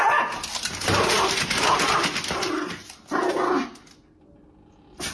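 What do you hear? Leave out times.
Small curly-coated dog barking in several bursts at a door's mail slot as mail comes through it.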